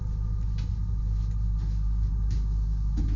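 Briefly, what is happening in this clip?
Steady low hum of a motor yacht's onboard machinery heard in a small cabin bathroom.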